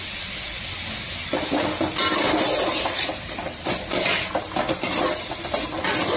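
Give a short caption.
Chopped vegetables and soaked green peas sizzling as they fry in a metal kadai.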